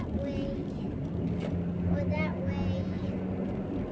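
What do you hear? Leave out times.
A young child singing in a high, wavering voice with the words indistinct, over a steady low rumble.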